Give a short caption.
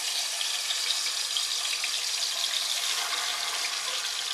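Marinated chicken pieces sizzling in hot oil as they are laid into the pan: a steady frying hiss with small scattered pops.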